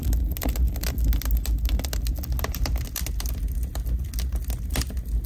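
Wood fire crackling, with irregular sharp snaps over a low rumble and one louder snap near the end; it cuts off suddenly.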